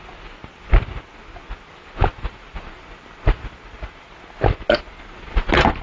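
A man gulping water from a glass pitcher: loud, separate swallows at roughly one-second intervals, then a longer sound near the end as he lowers the pitcher.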